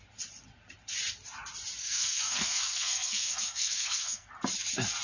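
Sandpaper rubbed by hand over the plastic seat of an old monoblock chair: a steady scratching hiss that starts about a second in, with a short break near the end. The sanding takes off the brittle outer skin of the plastic that muriatic acid has softened.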